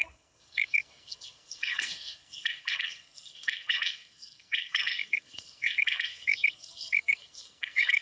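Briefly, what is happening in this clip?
Common quail calling.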